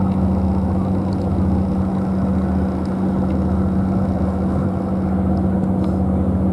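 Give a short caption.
A steady low engine rumble with a deep, even hum that does not change.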